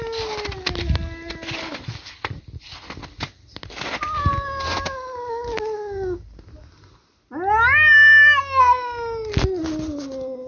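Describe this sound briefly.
Two tabby tomcats yowling at each other in a standoff: six long, drawn-out wails, each sliding down in pitch, with short pauses between them.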